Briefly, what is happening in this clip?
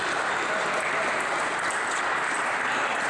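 Spectators applauding in a sports hall.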